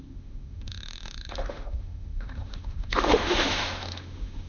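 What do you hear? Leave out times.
A small boat's motor running steadily.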